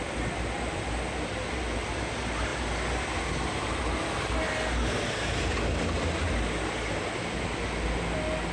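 Steady rushing noise with a low rumble while riding in a moving open car of a Doppelmayr cabriolet lift. The rumble swells about five and a half seconds in.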